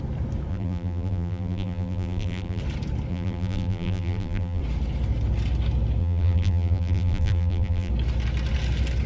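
Chewing and wet mouth clicks from eating a breaded chicken sandwich, over the steady low rumble of a car idling, which swells a little in the second half.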